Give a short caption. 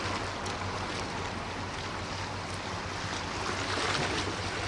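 Waves washing and wind on the microphone, over the low steady hum of a ship's engines.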